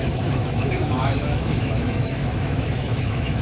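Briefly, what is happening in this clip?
Interior of an MTR East Rail Line R-train carriage: the train running slowly alongside a station platform, a steady low rumble of running gear, with faint voices in the background.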